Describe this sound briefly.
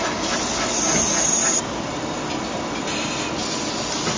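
Automatic cable coiling and wrapping machine running, a steady mechanical drone with a fast light ticking.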